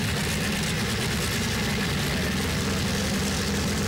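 Modified pulling tractor's engine running at a loud, steady idle while hooked to the pulling sled.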